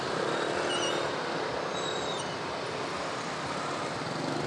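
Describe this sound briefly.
Busy street traffic: small motor scooter engines running.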